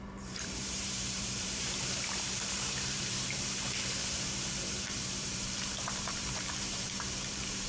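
A washbasin tap turned on a little under half a second in, then water running steadily into the sink, with small splashes and ticks as hands are washed under the stream.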